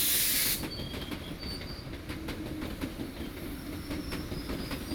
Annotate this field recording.
Railway, Traveling by train, Sony PCM D50+ Soundman OKM II